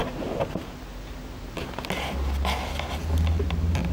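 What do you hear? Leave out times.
Handling noise from a hand-held camera: scattered small knocks and rustles.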